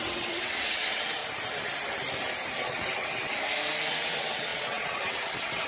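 Corded power tool scraping and grinding sound-deadening material off the sheet-metal rear wheel well of a stripped car body, making a steady scraping hiss.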